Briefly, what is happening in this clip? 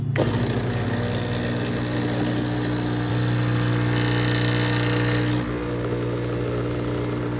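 De'Longhi Stilosa espresso machine's 15-bar vibratory pump running with a steady buzzing hum as it pushes water through.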